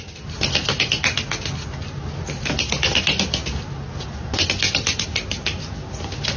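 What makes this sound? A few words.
duck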